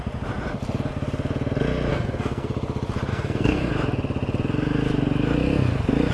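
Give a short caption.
Off-road motorcycle engines running and being revved as the bikes come up, the pitch rising and falling several times and the sound slowly getting louder.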